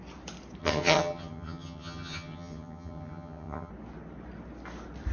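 Small clicks and knocks of the pieces of a dog's treat-puzzle toy as the dog noses and paws at it, with one louder knock near the end.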